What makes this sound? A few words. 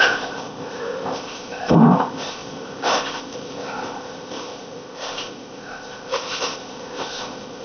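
trowel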